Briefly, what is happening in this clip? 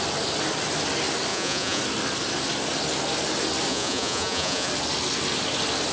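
Gypsum plaster sprayed from a plastering machine's spray gun onto a wall: a steady, loud hiss of compressed air and spraying plaster, over a steady low hum from the machine.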